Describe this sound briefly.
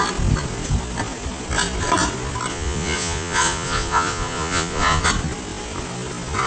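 A metal spoon's tip scraping and clicking against a tin can's lid as it is worked around the rim to cut the lid open.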